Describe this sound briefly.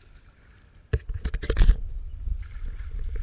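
Kayak paddle strokes on calm water, faint, with drips and small splashes off the blade.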